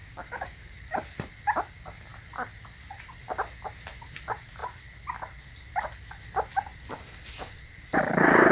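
Young American Bully puppies eating raw ground beef: many short wet smacks and small squeaks and grunts, with a louder rough noise lasting under a second about eight seconds in. Crickets chirp faintly in the background.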